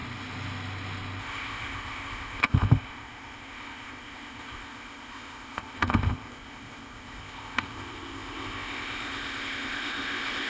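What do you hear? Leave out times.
Honda CBF 600 SA motorcycle's inline-four engine running under way with wind rush.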